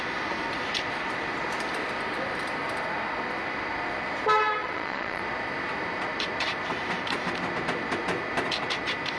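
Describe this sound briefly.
Steady hum of the vacuum homogenizer mixer running, with a thin high whine and scattered light clicks.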